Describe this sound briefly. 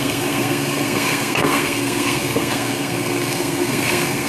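Chicken wings in sauce frying and sizzling steadily in a pan, over a steady low hum.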